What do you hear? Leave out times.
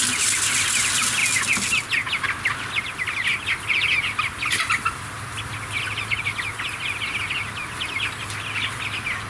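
A flock of young chickens peeping and cheeping in short, high, down-slurred calls, many overlapping, as they forage.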